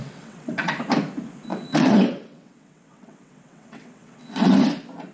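Scraping and knocking from the sheet-metal casing of a PTAC unit being handled. There are three short sliding scrapes, the loudest about two seconds in.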